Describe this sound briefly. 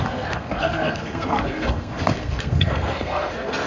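Voices of spectators talking in the background.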